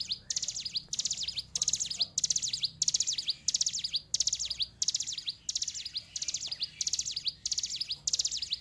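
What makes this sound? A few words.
prinia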